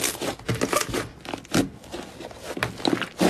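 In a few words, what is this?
slime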